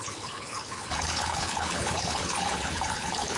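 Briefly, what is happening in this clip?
Hot-spring water pouring from a pipe spout in a thin stream into a full bath, splashing steadily.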